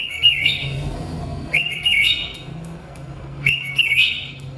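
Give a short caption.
Cockatiel calling.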